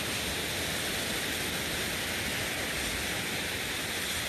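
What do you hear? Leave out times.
Steady rushing of surf on the shore mixed with wind buffeting the microphone, a deep flickering rumble under an even hiss with no breaks.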